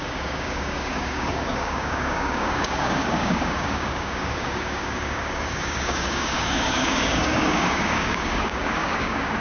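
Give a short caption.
Steady city road traffic, cars and buses passing.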